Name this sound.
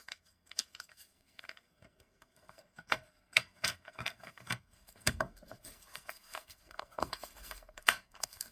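cordless drill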